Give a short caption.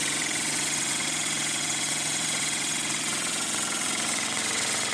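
A small gas engine runs steadily, driving a Homart 1½-inch water pump, with water gushing from the outlet pipe into the tub.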